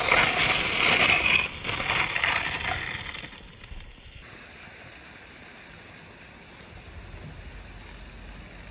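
Skis hissing through deep snow, loud and close, for about four seconds. It then gives way to a faint, steady outdoor hiss.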